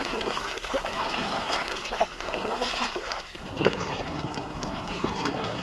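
Kayak being launched and paddled in shallow marsh water: water splashing and sloshing, with a couple of sharp knocks.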